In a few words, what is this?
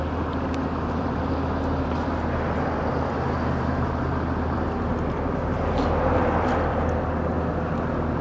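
engine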